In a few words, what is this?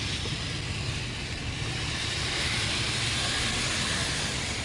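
model train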